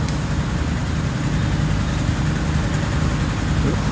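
A steady, low mechanical hum, like an engine running at idle, with a couple of faint clicks.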